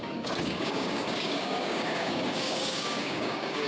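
Metro car standing at a station platform with its doors open. A sudden clack comes about half a second in, followed by steady noise, with a louder hiss near the middle.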